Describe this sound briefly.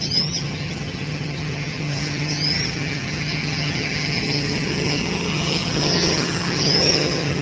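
Outdoor ambience of birds chirping: a few short, sharp high chirps and one quick run of about eight high notes, over a steady low rumble.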